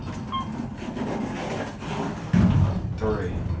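A click as a floor button is pressed, then the Otis elevator car doors sliding shut with a rumble. They end in a loud thump about two and a half seconds in.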